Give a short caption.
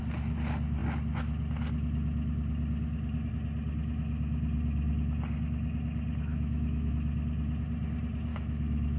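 Ford E-350's 7.3 Power Stroke V8 turbodiesel, fitted with a Holset HX50 turbo, hybrid injectors and a dual 5-inch exhaust, idling steadily.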